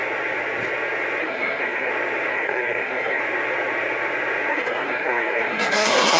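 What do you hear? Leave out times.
CB radio receiver hissing with open-channel static and a steady low hum.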